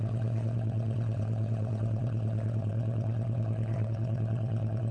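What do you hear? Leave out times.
Massey 50 tractor engine running steadily while its three-point-hitch loader dumps soil.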